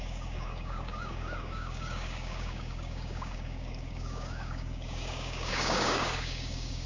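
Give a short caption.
Small waves washing onto a sandy shore.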